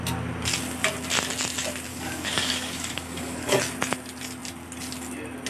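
Metal tongs clicking and scraping on a flat iron griddle as leaf-wrapped glutinous rice rolls are turned over, with the dry wrappers crackling. A steady low hum runs underneath.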